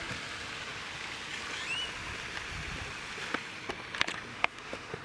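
Steady outdoor hiss, then a handful of sharp clicks and knocks in the second half as the camera is picked up and handled.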